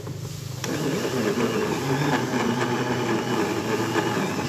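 Countertop blender motor running, blending a liquid banana batter. It comes up to full, steady speed about half a second in and cuts off abruptly near the end.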